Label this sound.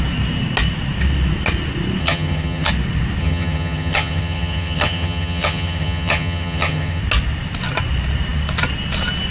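chopping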